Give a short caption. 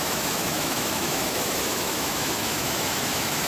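Waterfall and stream water rushing steadily over rocks.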